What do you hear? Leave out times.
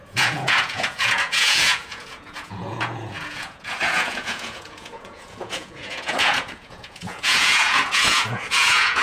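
Rottweiler scrabbling and scuffing on a tiled floor in irregular bursts as it spins round after its own tail.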